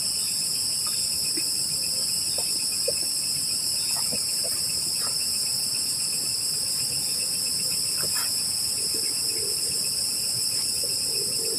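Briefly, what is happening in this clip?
Steady high-pitched chorus of night insects trilling without a break, with a few faint clicks.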